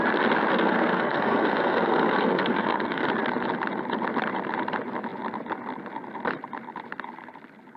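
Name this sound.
RC airplane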